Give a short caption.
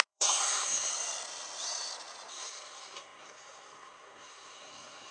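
Traxxas Slash 1/16 VXL radio-controlled truck's brushless motor whining, its pitch rising and falling, over tyres hissing on gravel.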